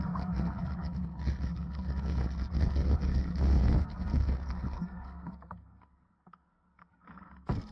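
Road vehicle ride noise: a loud low rumble with crackling that fades away about five to six seconds in. Then two sharp thumps about a second and a half apart near the end.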